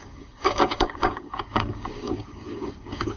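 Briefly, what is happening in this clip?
Lid of an Indigo520 transmitter enclosure being closed and fastened by hand.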